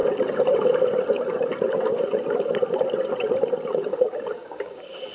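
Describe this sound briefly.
A scuba diver breathing underwater through a regulator.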